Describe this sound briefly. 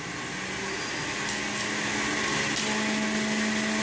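An Oster centrifugal juicer's motor runs with a steady hum while produce is pushed down its feed chute.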